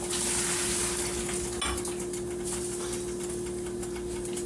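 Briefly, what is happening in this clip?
Hot water and cooked tapioca pearls being poured through a mesh strainer into a kitchen sink, with clinks of the pot and utensils, over a steady hum.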